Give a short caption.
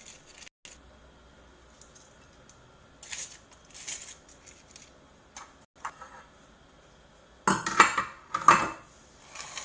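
Paper-lined cupcakes and a metal muffin tin being handled on a countertop: light rustles and clicks.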